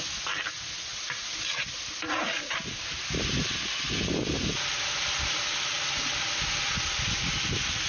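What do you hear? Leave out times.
Sliced shallots and dried red chillies frying in a large metal pot.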